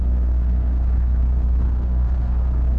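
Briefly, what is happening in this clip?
Zetor 7011 tractor's four-cylinder diesel engine running steadily at low speed while driving, heard from inside the cab as a deep, even hum.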